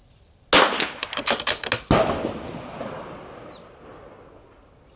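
Gunshots on a shooting range. A sharp crack about three quarters of a second in, then a quick string of further cracks over the next second and a last loud one about two seconds in, with echo trailing away over the next two seconds.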